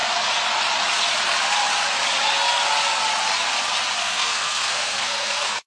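A large church congregation cheering loudly and steadily, with a few voices rising through the crowd noise; it cuts off suddenly near the end.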